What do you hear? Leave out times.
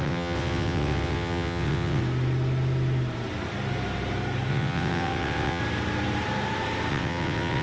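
2015 Ram 1500's 5.7-litre Hemi V8, with a Stage 2 cam and long-tube headers, making a full pull on a chassis dyno in fourth gear.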